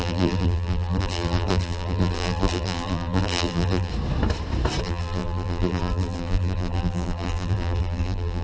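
Fairground ride in motion, heard from a seat aboard: a steady low rumble with rattling and occasional knocks.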